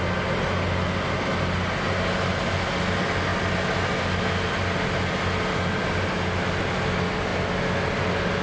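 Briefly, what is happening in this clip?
Diesel engine of a hydraulic truck crane running steadily under load as it hoists a counterweight section off a flatbed truck, a constant low drone.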